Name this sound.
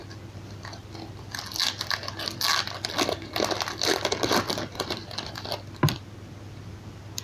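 wrapper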